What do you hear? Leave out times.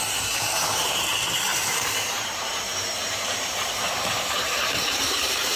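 Airfix Class 14xx OO gauge model tank locomotive running on model track.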